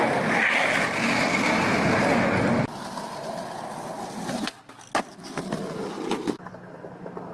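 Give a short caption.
Skateboard wheels rolling over concrete sidewalk, a rough rumble that comes and goes in several runs, with a few sharp knocks in between.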